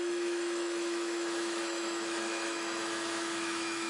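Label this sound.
CNC router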